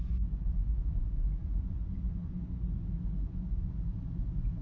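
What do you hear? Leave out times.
Vehicle ferry's engine and drive running, a loud steady low rumble.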